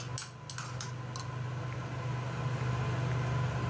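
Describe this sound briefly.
Metal spatulas scraping, tapping and clinking on a teppanyaki steel griddle, with bursts of sizzling, over a steady low hum.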